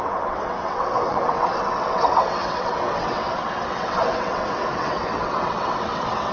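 Oslo metro MX3000 train approaching along the platform, a steady rumble of wheels on rail with a high steady tone. A few clicks of wheels over the rails come about two and four seconds in.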